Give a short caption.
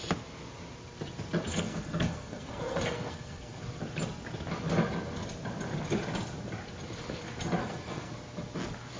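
Pitbull motorcycle lift rolling on its caster wheels across the floor with a raised Can-Am Spyder on it, as it is pushed and turned around by hand: irregular clicks, knocks and rattles.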